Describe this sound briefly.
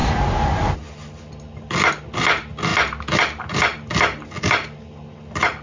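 Kitchen knife dicing an onion on a wooden cutting board.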